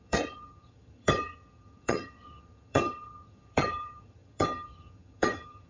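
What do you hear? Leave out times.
A ball being tapped straight up again and again off a hand-held racket in forehand tap-ups.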